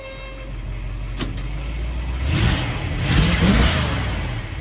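1971 Chevrolet C30 ramp truck's engine running as the truck rolls backward off a trailer's ramps. A high steady squeal stops about half a second in, and a sharp clunk comes about a second in. The engine gets louder with revs between about two and three and a half seconds in.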